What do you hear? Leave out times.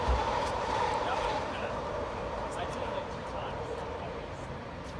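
Elevated SkyTrain passing.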